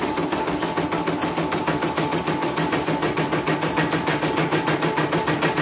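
CNY portable computerised embroidery machine stitching a design, its needle going in a fast, even rhythm. The motor runs freely and is not stiff after the power supply was replaced.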